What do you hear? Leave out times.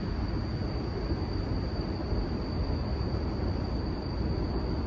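Insects trilling in one unbroken high-pitched tone, over a steady low background rumble.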